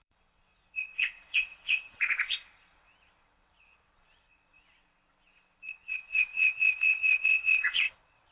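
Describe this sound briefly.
Eagle calling.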